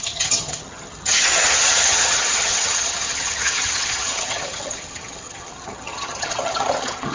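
Boiled dal poured into hot oil tempered with panch phoron: a sudden loud sizzle about a second in that fades slowly over several seconds. Before it, light crackling of the spices in the oil.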